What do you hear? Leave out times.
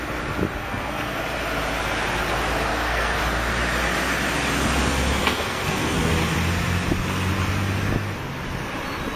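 Street traffic.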